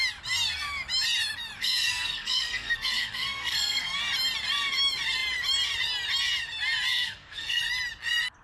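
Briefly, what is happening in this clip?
Red-tailed black cockatoos calling.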